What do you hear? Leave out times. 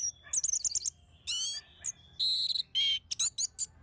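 Orange-headed thrush singing.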